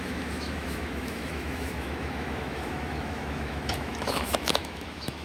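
Steady low hum of distant engines, with a short cluster of crackles and clicks about four seconds in.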